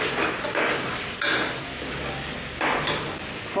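Wooden spoon stirring a sautéing beef and tomato-onion mixture in an aluminium pot, with four sharp knocks of the spoon against the pot over a low sizzle.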